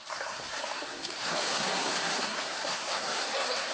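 Wet mud and water sloshing and splashing as white rhinos move about in a mud wallow, getting louder about one and a half seconds in.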